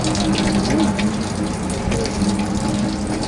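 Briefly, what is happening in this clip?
Steady rush of running water, with faint low tones underneath.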